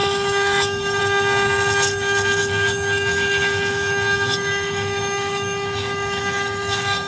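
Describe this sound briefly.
Spindles of a four-head CNC wood router (2.2 kW each) whining at one steady high pitch while their bits carve wooden cylinders turning on rotary axes, with a rough cutting hiss underneath.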